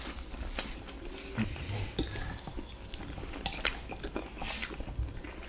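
A fork and spoon clinking and scraping against a plate in scattered sharp clicks as food is cut and scooped, with soft chewing between.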